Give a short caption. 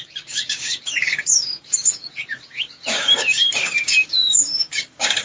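Hill blue flycatcher (tledekan gunung) singing: a fast, varied run of short whistled phrases and chirps.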